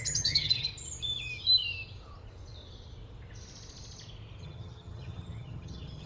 Chemin des Tigneux, Chindrieux, France - Dans les bois
Chemin pédestre dans la forêt au dessus de Chindrieux, chants de rouge-gorge, merles, bruits de la vallée le clocher sonne 17h.
France métropolitaine, France, April 2022